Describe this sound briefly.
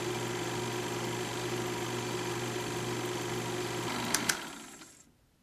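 The track's heavy bass dies away, leaving a steady mechanical whirring hum like a small running machine.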